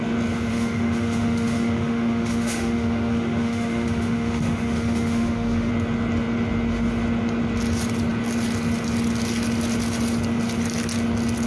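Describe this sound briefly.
A steady low-pitched electrical hum from a running appliance fills the room. Over it come a few faint clicks and crinkles as a plastic bag of blended jute mallow is handled and cut open with scissors.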